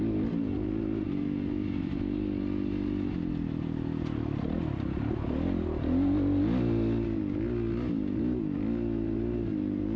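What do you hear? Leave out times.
Double-overhead-cam 300R motorcycle engine running under way on a modified open-loop fuel and spark tune, its revs rising and falling over and over as the throttle is opened and closed.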